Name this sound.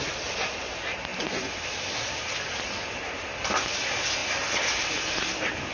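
lawn sprinkler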